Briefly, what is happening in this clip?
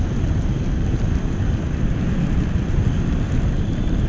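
Wind rushing over the camera microphone of a tandem paraglider in flight.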